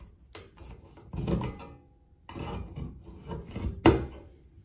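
Windshield wiper blade being worked on its wiper arm by hand: several bouts of plastic-on-metal scraping and rubbing. A single sharp click about four seconds in, as the blade snaps into place on the arm's hook.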